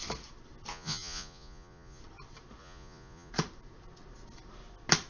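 Hockey trading cards rustling and sliding against each other as a freshly opened pack is flipped through by hand, with a few sharp card clicks, the loudest about three and a half and five seconds in.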